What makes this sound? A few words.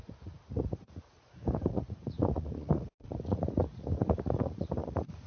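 wind noise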